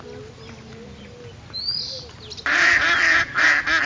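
Ducks quacking loudly in a quick run of about five calls, starting suddenly about two-thirds of the way in. Before that, only a few faint chirps of small birds.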